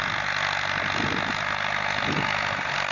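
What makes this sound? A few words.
tractor engine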